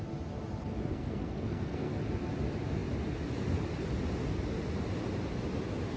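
Rough sea surf: waves breaking and foaming at the shoreline, a steady rushing noise.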